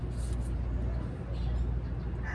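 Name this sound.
animal call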